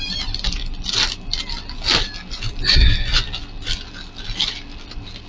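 Clear plastic packaging bag rustling and crinkling as it is handled and opened, with a few sharper crackles.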